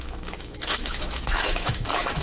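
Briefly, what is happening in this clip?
Foil wrapper of a 2020 Leaf Draft football trading card pack crinkling and tearing as it is pulled open by hand.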